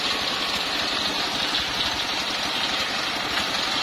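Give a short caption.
Horizontal single-cylinder stationary diesel engine running steadily, driving an 85 cm circular saw blade.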